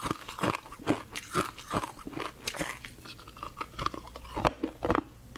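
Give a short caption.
Hard ice being bitten and chewed, close to a clip-on microphone.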